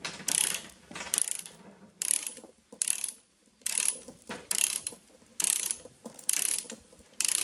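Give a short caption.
Ratchet chain binder being cranked to tension the tie-down chain over a log.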